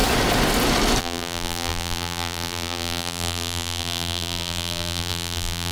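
Automatic car wash heard from inside the car's cabin: a steady rushing of water jets and spinning wash brushes against the windshield and bodywork, with a low rumble.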